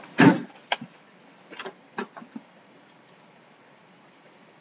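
One sharp knock about half a second in, followed by a few lighter clicks and taps over the next two seconds, as a sheet of paper and a pen are handled on a desk.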